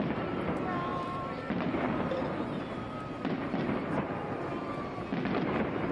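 Aerial fireworks going off in quick succession: a deep boom every second or two, with sharp crackles in between.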